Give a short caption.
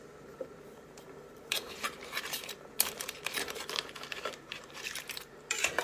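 Metal spoon stirring crab pieces in a large metal pot of curry.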